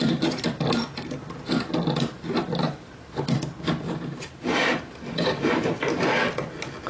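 Metal spring clip being worked back onto a finned heatsink on a circuit board with a screwdriver: irregular scraping and sharp clicks of metal on metal.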